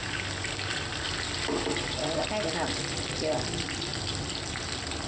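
Hot oil sizzling and crackling in a frying pan under pan-fried snakehead fish pieces, with a sharper click about two seconds in. The sound cuts out abruptly just before the end.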